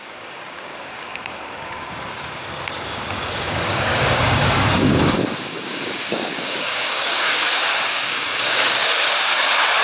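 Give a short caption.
Jet airliners landing on a wet runway.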